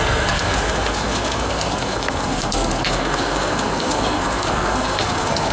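Car fire crackling steadily around a burning front wheel arch and tyre, with scattered small pops and snaps.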